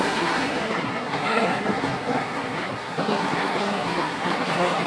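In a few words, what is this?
sea waves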